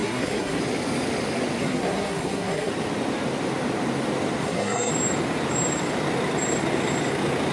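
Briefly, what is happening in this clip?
Diesel bus engines running in a bus terminal: a steady mechanical rumble.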